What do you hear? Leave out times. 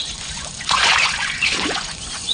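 A hooked fish splashing at the water's surface in several short, sudden splashes as it is reeled in and landed at the bank, with birds chirping.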